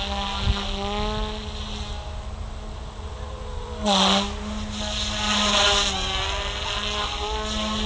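Small electric RC helicopter in flight, its motor and rotor whine held steady with small rises and falls in pitch as it manoeuvres; it is flying in idle-up at high head speed. A short louder burst comes about three and a half seconds in.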